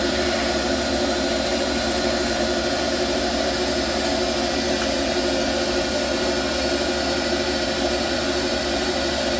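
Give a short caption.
Small ring-making lathe running steadily with a constant motor hum during a finishing cut on a sterling silver (925) wedding band.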